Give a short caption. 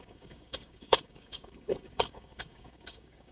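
About a dozen faint, sharp clicks and taps at uneven intervals.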